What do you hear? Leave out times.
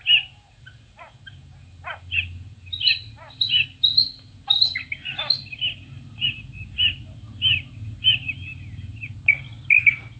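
Female common quail calling: repeated short, high chirping notes.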